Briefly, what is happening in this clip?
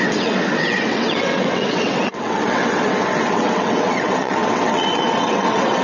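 Steady outdoor city background noise with a few short, faint chirps from rose-ringed parakeets feeding at the ledge.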